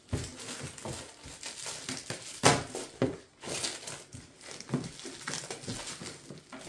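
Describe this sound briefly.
Black plastic wrapping film crinkling and rustling in repeated irregular bursts as it is pulled and torn off a cardboard box.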